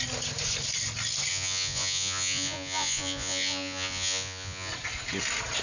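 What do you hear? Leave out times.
Scattered short scrapes and taps of a mason's trowel spreading cement plaster along the top of a brick wall, with brief faint voices now and then.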